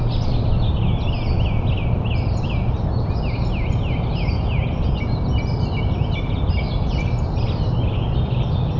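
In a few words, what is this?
birds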